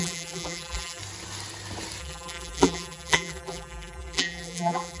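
Prawns sizzling and frying in a pot of onion-tomato masala as they are stirred. A metal stirring spoon knocks against the pot three times in the second half, the pot ringing briefly after the later knocks.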